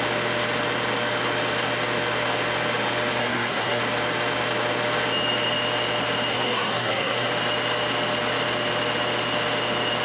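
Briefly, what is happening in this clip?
A 12-inch Atlas/Craftsman metal lathe runs steadily under power feed while a boring bar takes a slow, light finishing cut inside a Morse taper bore.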